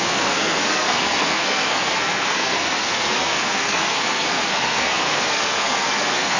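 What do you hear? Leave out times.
Glacial lake outburst flood torrent rushing over rocks and boulders: a steady, dense rush of water.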